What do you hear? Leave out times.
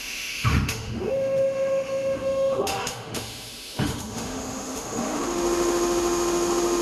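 Richpeace multihead computerized leather sewing machine running.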